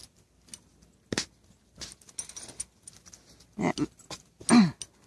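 Belgian Malinois puppy giving two short yelps, each falling in pitch, about three and a half and four and a half seconds in, among faint scattered clicks.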